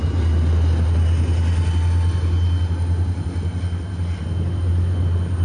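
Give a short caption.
Freight train running close by: a deep diesel rumble with high gliding squeals from the wheels on the rails.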